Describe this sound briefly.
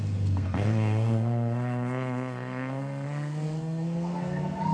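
Rally cars at a tarmac hairpin.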